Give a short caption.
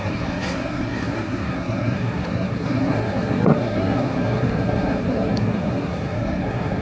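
Steady rumble of road traffic.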